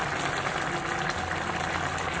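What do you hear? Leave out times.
A pot of pork ribs in tomato sauce bubbling steadily at a simmer, a continuous fine crackle of bursting bubbles.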